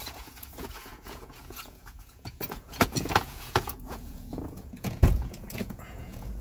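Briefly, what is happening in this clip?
Handling noise as boxed wiper blades in plastic packaging are picked up and carried: irregular rustling and clicking.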